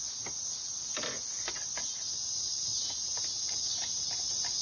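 Cicadas singing steadily in the background, with small scattered clicks and taps of a hand and screwdriver working inside a car's dashboard opening.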